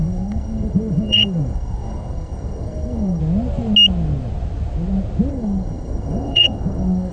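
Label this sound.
drone beeper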